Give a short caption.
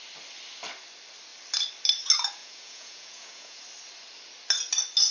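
Metal spoons clinking and tapping against small glass jars and a frying pan as seasonings are spooned in, a dozen or so separate clinks, some ringing briefly, over a steady hiss.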